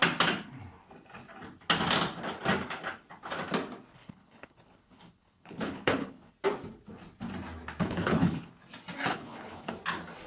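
Hard plastic knocking, scraping and rattling in irregular bursts from a Pilsan plastic children's slide being fitted together and handled, with a small toy car pushed along its plastic surface.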